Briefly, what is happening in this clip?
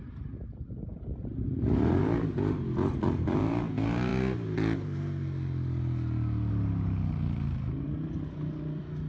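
Quad ATV engine revving and accelerating, its pitch climbing and dropping in two bursts of throttle, with steadier running between.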